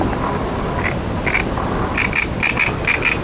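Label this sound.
bird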